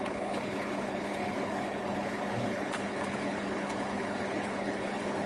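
Steady fan hum with a constant low tone, and one sharp click about two and a half seconds in.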